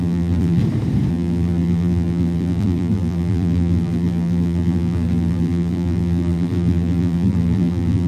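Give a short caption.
Steady cabin noise of a jet airliner in flight: an even, deep rumble of engines and rushing air, heard inside the cabin at a window seat.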